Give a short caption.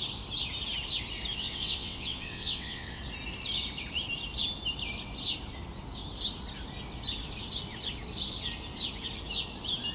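A dense chorus of small birds chirping and twittering without pause.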